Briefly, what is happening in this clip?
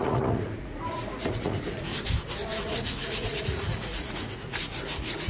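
Stiff hand brush scrubbing back and forth over a wet, etched steel axe head.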